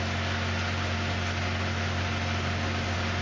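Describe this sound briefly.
Steady rain hiss at night, overlaid by a loud, constant low hum from an unseen machine or electrical source.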